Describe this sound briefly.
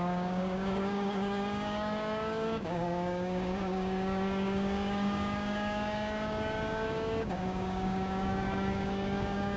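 Spec Racer Ford Gen3's four-cylinder engine at race pace, heard from the cockpit.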